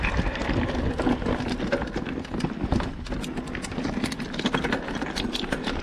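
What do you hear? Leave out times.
Mountain bike running down a rough, stony trail descent: continual clatter and rattling of tyres and bike over the ground.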